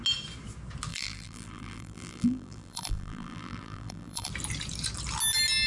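A few sharp clicks and light knocks from handling a glass whiskey bottle and a steel tumbler, then near the end a short squeaky ringing as the cork stopper is pulled from the bottle's glass neck.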